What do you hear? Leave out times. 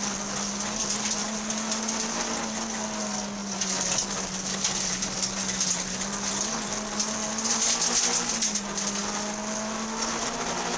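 Peugeot 106 N2 rally car's four-cylinder engine running hard at high revs, heard from inside the cabin, its pitch dipping briefly several times. Loud hiss and crackling road noise run over it.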